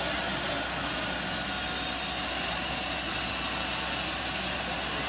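Air ambulance helicopter running on the ground, a steady, even engine and rotor noise with no rise or fall.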